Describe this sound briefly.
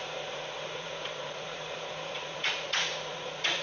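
AC TIG welding arc on aluminum plate, a steady hiss.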